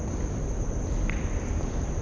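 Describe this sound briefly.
Steady, high-pitched trill of crickets, with a low rumble underneath and a few faint clicks.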